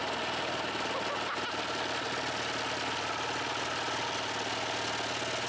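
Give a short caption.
Hirth two-stroke ultralight airplane engine running with its propeller spinning, a steady loud drone.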